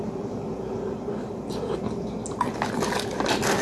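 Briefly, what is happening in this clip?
Someone crunching and chewing peanuts from an MRE trail-mix pouch, with the paper pouch crinkling and a spoon clicking against it. The crunches come scattered and uneven.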